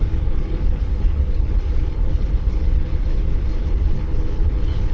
Soundscapes > Other
250710 11h45ish Baziège-Bram OMK1
Subject : On a travel form TLS to Carcassonne, here cut from Baziège to Bram. Date YMD : 2025 July 10. 11h45 ish. Location : In train Occitanie France. Soundman OKM 1 Weather : Processing : Trimmed in Audacity.
July, vehicle-ambience, Train, OKM1, FR-AV2, travel, Soundman, Juillet, Tascam, Binaural, France, field-recording, summer, 2025, SNCF